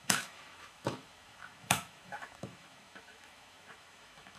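Plastic K'nex rods and connectors clicking as they are snapped together by hand: four sharp clicks in the first three seconds, with fainter ticks between.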